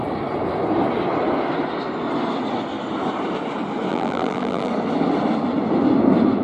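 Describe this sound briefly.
Formation of military aircraft, mostly jet trainers, flying overhead. Their engine roar grows gradually louder.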